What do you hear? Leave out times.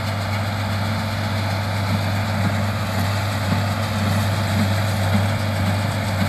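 Farmall 656 tractor engine running steadily while pulling a small square baler through a windrow of hay. It grows gradually louder as the tractor comes closer.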